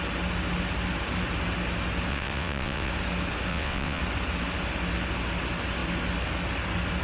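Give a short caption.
Steady low background hiss with a constant low hum and no distinct events: room tone.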